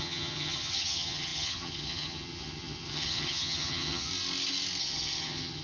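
Homemade jointer running steadily, its cutterhead planing a wooden board fed under a pressure roller. The cutting hiss comes in two stretches, in the first couple of seconds and again from about three to five and a half seconds in.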